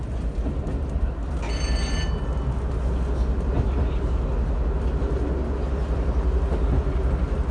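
Class 121 'bubble car' diesel railcar running along the line, heard from inside the driver's cab: a steady low engine rumble with the sound of wheels on the rails. A brief high-pitched tone sounds about two seconds in.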